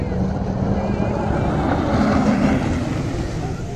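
A watercraft engine running steadily, with rushing water, growing louder a little past the middle.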